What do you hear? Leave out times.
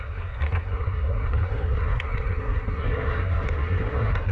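Electric dirt bike riding over a rough dirt track: the motor and chain drive whine, rising and falling in pitch with the throttle, over a heavy low rumble of wind on the microphone and scattered knocks and rattles from the bumps.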